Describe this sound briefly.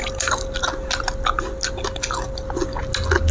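A person chewing a mouthful of raw green eggplant dipped in sambal, with irregular crunching clicks from the bites.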